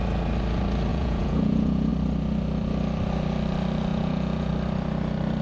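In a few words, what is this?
outboard motor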